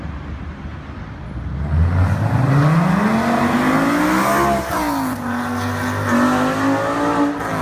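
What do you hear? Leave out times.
Several sports cars, one after another. First a Lamborghini Aventador Roadster's V12 is revved up and down a few times.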